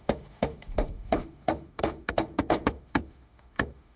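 Hand hammer driving roofing nails through metal step flashing and shingles: a quick run of about a dozen ringing strikes at roughly three a second, a short pause, then two more blows near the end.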